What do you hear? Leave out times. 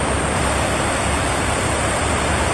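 Steady rush of river water running over rocks in shallow rapids.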